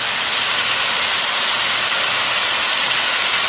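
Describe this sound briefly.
HO scale model freight train rolling past on the track.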